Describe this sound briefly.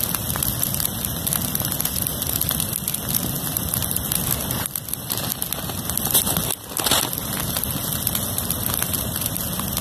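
Dry grass and hay burning in open flame, crackling densely and steadily over a low rushing of the fire.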